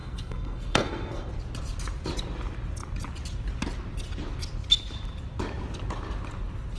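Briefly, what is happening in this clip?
Tennis rally on an indoor hard court.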